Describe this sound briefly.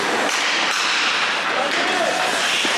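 Ice hockey play on a rink: skate blades scraping the ice and sticks clacking on the puck.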